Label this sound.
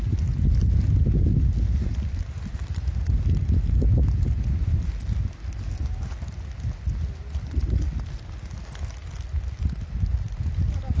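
wind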